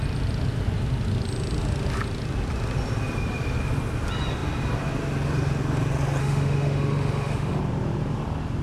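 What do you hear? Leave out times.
Steady low rumble of motor traffic.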